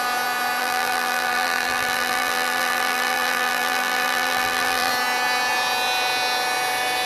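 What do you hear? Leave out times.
Electric heat gun running steadily, its fan motor giving a constant hum over a rush of air while it shrinks heat-shrink tubing onto crimped butt connectors.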